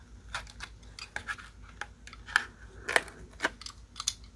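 Stanley utility knife blade slicing into a small cardboard box: a string of short, quiet scratchy cuts and clicks at irregular intervals.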